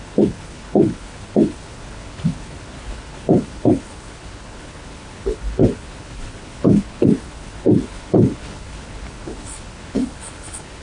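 A pen knocking against a writing board as lines and zigzags are drawn: about fifteen short, dull knocks at uneven spacing, several coming in quick pairs.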